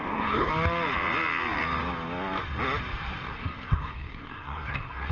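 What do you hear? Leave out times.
Dirt bike engine revving hard and falling back over and over as the throttle is opened and closed, heard through a helmet camera over steady wind and track noise.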